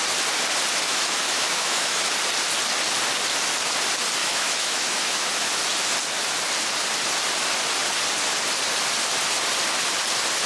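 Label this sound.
rain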